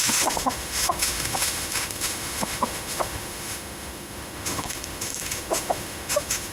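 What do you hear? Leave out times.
Chickens clucking briefly now and then while they scratch and peck through dry leaf litter.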